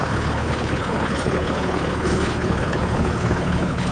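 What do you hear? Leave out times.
A vehicle engine running steadily at idle close by, its low hum holding one pitch over a steady rushing noise.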